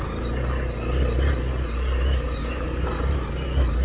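Motorcycle engine running steadily, a low drone.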